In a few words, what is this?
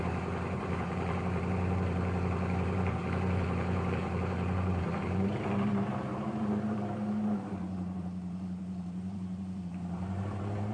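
car engine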